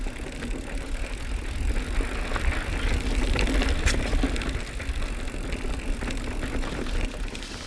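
Mountain bike being ridden on a dry dirt singletrack: a steady rumble from tyres on dirt and wind on the microphone, with scattered clicks and rattles from the bike over bumps.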